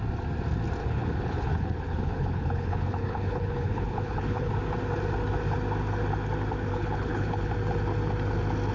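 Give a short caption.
Diesel engine of a Mitsubishi BD2G small crawler bulldozer running steadily under load as it pushes dirt and rock with its blade.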